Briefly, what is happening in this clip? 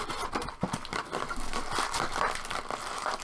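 Card packaging being handled: a cardboard Topps baseball card box torn open at its top, with plastic wrap and foil card packs crinkling, in an uneven run of rustles and sharp snaps.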